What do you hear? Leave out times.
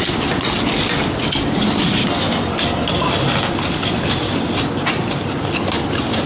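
Irregular clinks, ticks and scrapes of utensils, with wet food sounds, as a large tray of spicy glass-noodle seafood salad is worked.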